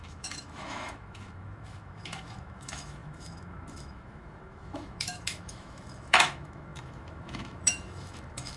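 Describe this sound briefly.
A spoon clinking against a breakfast bowl during a meal of cereal, in irregular light clinks.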